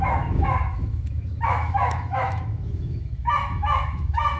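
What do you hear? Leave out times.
A dog barking repeatedly in quick runs of three or four short barks, over a steady low hum.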